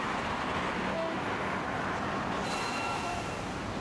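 Steady street traffic noise, with a short high-pitched toot about two and a half seconds in.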